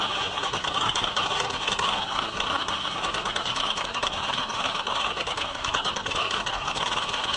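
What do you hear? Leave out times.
Lightning Racer wooden roller coaster train rolling along its wooden track with a heavy rumble.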